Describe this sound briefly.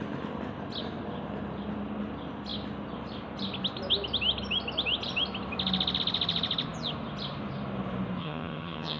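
Small caged songbird singing in repeated short runs of quick, high chirps, with two denser buzzy phrases.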